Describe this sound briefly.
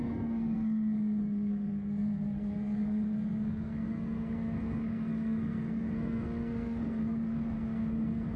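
2007 Suzuki GSX-R750's inline-four engine heard onboard at speed on a racetrack.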